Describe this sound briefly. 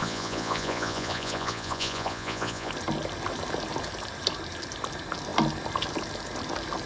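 Chicken curry gravy simmering on low flame in a frying pan: a faint, steady bubbling with many small scattered pops. A few soft knocks come from a wooden spoon stirring it.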